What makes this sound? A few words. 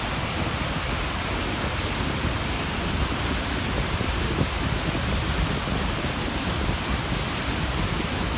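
waterfall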